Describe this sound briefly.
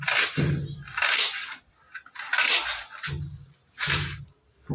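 Kitchen knife slicing a red onion on a stainless steel plate.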